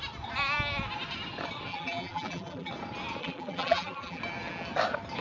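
Herd of goats bleating, several calls overlapping, the clearest a long wavering bleat about half a second in.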